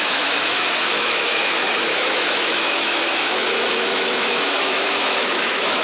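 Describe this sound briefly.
Electric jigsaw cutting a white-faced board along a straightedge guide.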